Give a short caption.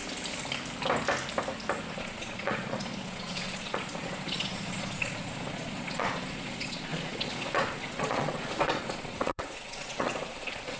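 Batata vadas deep-frying in hot mustard oil in an iron kadhai: a steady sizzle, with scattered sharp clicks of a steel slotted spoon against the pan as the vadas are turned.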